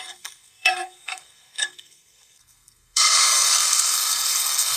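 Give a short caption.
A metal ladle clinks and scrapes against metal bowls in a series of sharp knocks.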